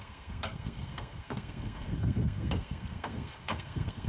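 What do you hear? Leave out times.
Straw broom sweeping wooden deck boards and stairs: scratchy brushing with scattered sharp taps and knocks on the wood.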